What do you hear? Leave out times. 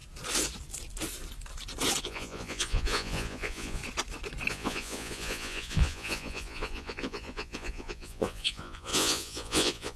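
Close-up eating sounds: a person biting into and chewing crispy fried food, with irregular crunches and crackles.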